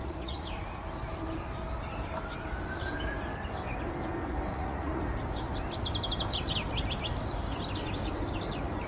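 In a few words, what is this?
bird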